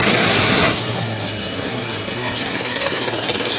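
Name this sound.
tractor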